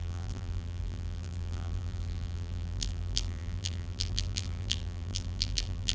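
Typing on a computer keyboard: a string of separate keystrokes starting about two and a half seconds in, over a faint steady low hum.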